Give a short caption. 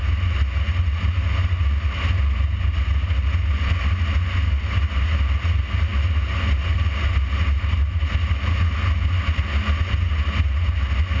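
Wind rumbling steadily on the microphone of a camera mounted behind a motorcycle's windscreen, with the motorcycle's engine and road noise underneath at a steady cruise.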